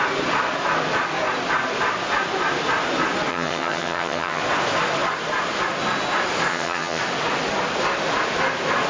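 Steady din of a busy exhibition hall: a dense, unbroken wash of noise with no clear words.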